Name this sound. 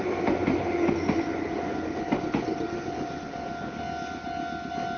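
level crossing bell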